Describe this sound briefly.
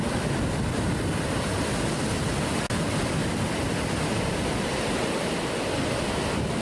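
Steady rush of small ocean waves breaking and washing through the shallows, with wind rumbling on the microphone.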